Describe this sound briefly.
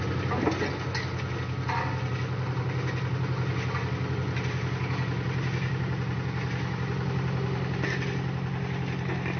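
Diesel engine of a tandem double-drum road roller running steadily as the roller is driven down ramps off a truck, with a couple of sharp metallic knocks from the steel drums and ramps.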